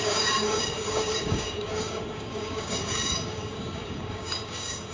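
South Western Railway Class 450 Desiro electric multiple unit drawing away along the platform. It gives a rumble with a steady high whine from the wheels and motors and a few sharp clicks from the rails, fading as it moves off.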